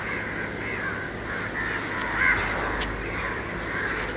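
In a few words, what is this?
crow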